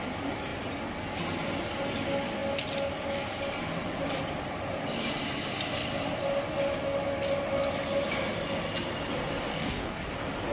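Four-shaft twin-motor plastic shredder running under load: a steady mechanical hum with a whine that comes and goes, and irregular sharp cracks and snaps as blue plastic barrels are torn into strips.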